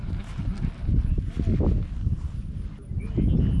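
A person speaking from a distance, faint and hard to make out, over an uneven low rumbling noise.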